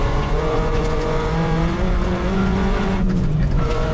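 VW Golf GTI Mk3 rally car heard from inside the cabin, its engine running hard at speed on gravel. The engine note steps up and down several times with throttle and gear changes, briefly easing off about three and a half seconds in, over a constant rush and crackle of gravel under the tyres.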